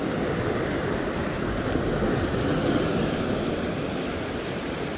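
Ocean surf washing in over a flat rock ledge, a steady rush that swells over the first few seconds and then eases slightly.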